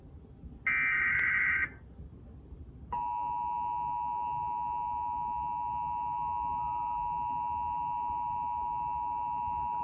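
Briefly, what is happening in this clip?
Emergency Alert System alert heard through a television's speaker.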